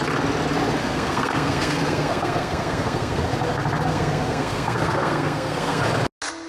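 Street traffic noise: a steady low engine hum under an even roar, with faint voices. It cuts off suddenly near the end.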